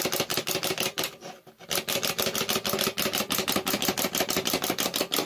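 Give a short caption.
Plastic wind-up hopping toy running on a hard surface: its clockwork spring motor and hopping feet give a rapid ticking clatter.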